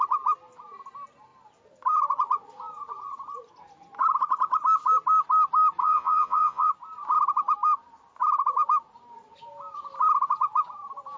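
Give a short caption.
Local zebra dove (perkutut) singing.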